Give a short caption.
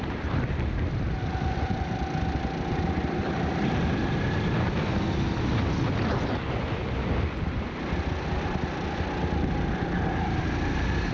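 Go-kart engine running at racing speed, its pitched note coming and going as the kart brakes and accelerates through the corners, under a steady rush of wind and track noise on the onboard microphone.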